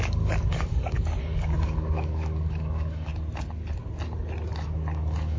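Elderly miniature pony chewing and smacking its lips slowly on a frozen fruit ice cream close to the microphone: irregular wet clicks and crunches, several a second, over a steady low rumble.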